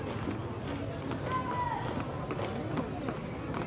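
A squad marching in step on asphalt, shoes striking the ground in repeated footfalls, over the chatter of a crowd of voices.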